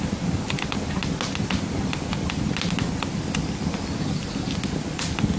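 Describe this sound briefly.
Small wood campfire crackling faintly, with scattered sharp pops and snaps.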